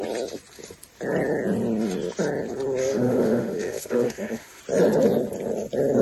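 Puppies growling as they play tug-of-war with a cloth, in long wavering growls that begin about a second in and break off briefly about four and a half seconds in.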